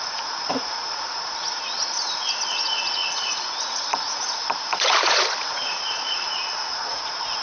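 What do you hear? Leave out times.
A steady high-pitched insect drone over a quiet creek.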